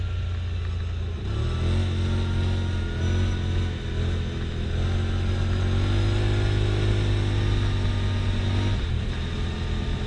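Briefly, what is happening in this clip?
Side-by-side UTV engine heard from inside the open cab under hard driving, its pitch rising and falling again and again as it accelerates and eases off, with steady wind and road noise.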